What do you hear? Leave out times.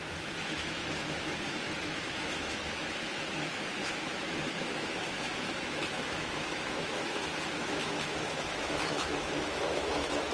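HO-scale model freight train running on its track: a steady rattling whir of small wheels and running gear, with many fine clicks.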